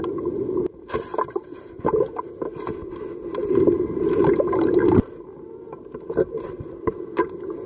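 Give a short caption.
Water sloshing and splashing against a waterproof camera housing at the surface of heavy shorebreak, with many sharp knocks and scrapes.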